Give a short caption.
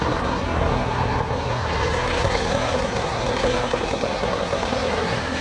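Diesel engine of a Bobcat T190 tracked skid steer idling steadily.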